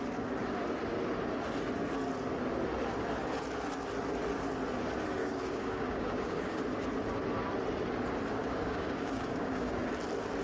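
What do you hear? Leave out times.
A field of NASCAR stock cars at racing speed, their V8 engines making a continuous loud drone. The engine pitches rise and fall over and over as cars pass.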